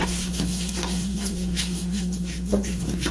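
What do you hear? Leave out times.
Light clicks and taps of a screwdriver and gloved hands working on plastic and metal parts.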